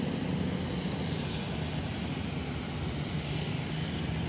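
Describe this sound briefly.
Auto-rickshaw engine running, heard from inside the open cabin as a steady low drone, with surrounding road traffic.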